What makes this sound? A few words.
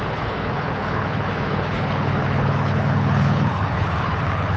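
diesel locomotive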